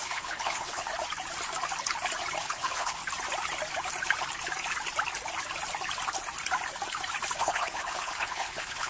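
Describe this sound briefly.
Aquarium water trickling and bubbling steadily, a fine crackle of small splashes with a few slightly louder pops, as air bubbles rise and break at the surface of the planted tank.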